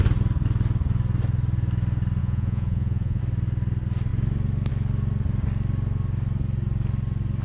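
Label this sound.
brush cutter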